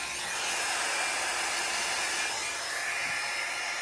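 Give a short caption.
Handheld hot-air tool blowing on wet alcohol ink. It runs as a steady whooshing hiss whose tone and loudness shift briefly a few times as it is moved about over the paper.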